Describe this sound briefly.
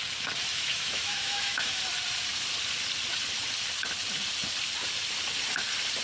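Scattered sharp knife taps on a wooden chopping board as tomatoes are sliced.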